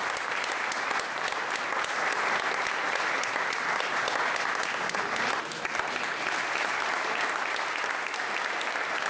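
Audience applauding, many hands clapping densely at once.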